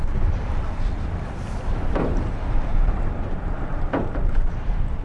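Wind buffeting the microphone: a heavy, uneven low rumble that swells and dips.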